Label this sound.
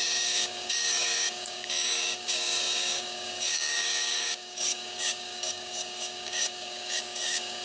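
power saw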